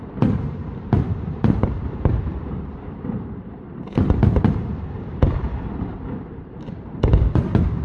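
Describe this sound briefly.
Aerial firework shells bursting in rapid succession.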